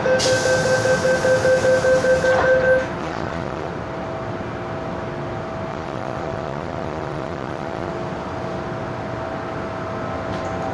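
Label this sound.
subway train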